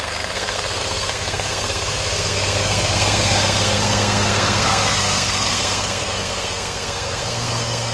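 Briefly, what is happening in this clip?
Snowmobile engine running under way through snow.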